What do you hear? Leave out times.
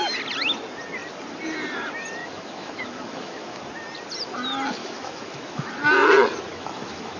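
Warthog squealing in distress as a lioness eats it alive: scattered wavering squeals and cries.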